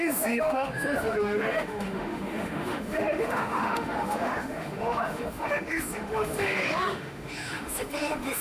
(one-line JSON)
{"title": "Pumula, Bulawayo, Zimbabwe - a praise poem for the new couple...", "date": "2013-12-21 15:35:00", "description": "… a praise poem performed by a woman poet, and a thanks-giving hymn by the whole community while a long line of guests is getting in place to offer their congratulations and gifts to the new couple; all this, framed by the announcements of the event’s master of ceremony…", "latitude": "-20.15", "longitude": "28.48", "altitude": "1352", "timezone": "Africa/Harare"}